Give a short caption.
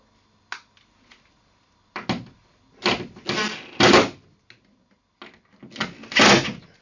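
DeWalt cordless drill/driver running in several short bursts, driving screws that fix a metal TV wall-mount bracket into a wooden wall, with knocks from the bracket and spirit level being handled.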